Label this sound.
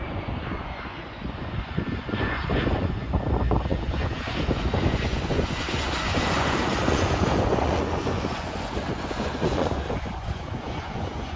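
jet airliner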